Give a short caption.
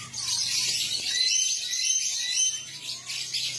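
A flock of caged Fischer's lovebirds chattering: a dense, continuous mass of shrill, high chirps and squeaks, broken now and then by short runs of quick repeated notes.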